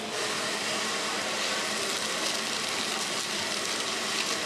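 Steady roar and hiss of a gas wok burner at a street-food stall, with a low hum running under it.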